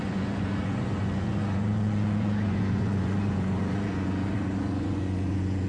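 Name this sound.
combine engine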